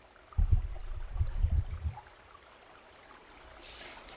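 A low, wavering rumble for about a second and a half, about half a second in: wind buffeting the microphone. Faint rustling near the end.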